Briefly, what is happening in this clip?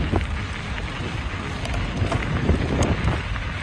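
Bicycle tyres rolling over a dirt and crushed-gravel trail, a steady gritty rush mixed with wind on the microphone.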